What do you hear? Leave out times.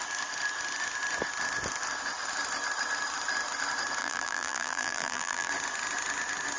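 High-voltage sparks from a Ford EDIS-4 ignition coil pack snapping rapidly across an open test gap from a spark plug to a pointed electrode, making a continuous hissing crackle. Over it runs a steady high whine from the electric drill that spins the disc.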